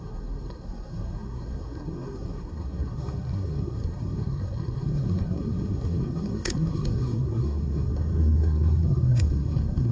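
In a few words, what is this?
bicycle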